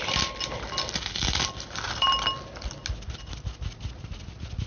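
Dry salad topping crushed between the fingers over a glass mixing bowl, with crumbly crackling. Pieces land in the bowl with a few light clinks; two of them, about half a second and two seconds in, leave the glass briefly ringing.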